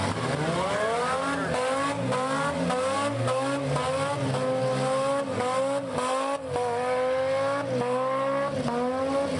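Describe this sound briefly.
Engines of several six-cylinder demolition derby cars, revving up and falling back over and over as the cars drive and ram, with a few knocks of cars hitting each other.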